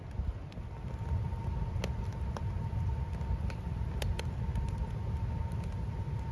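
Wood fire burning in a perforated steel burn barrel: a low steady rumble with scattered sharp crackles and pops, the loudest pop a little past four seconds in. A faint thin whistle holds steady from about a second in.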